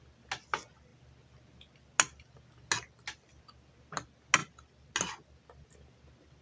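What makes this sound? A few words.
eating utensils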